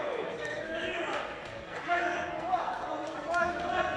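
Raised voices shouting in an arena, with a few dull thuds from the grappling fighters on the cage mat.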